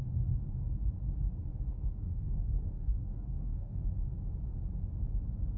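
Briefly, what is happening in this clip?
Steady low road and tyre rumble inside the cabin of a Tesla Model S 85D electric car cruising at about 45 to 50 mph, with a few faint clicks.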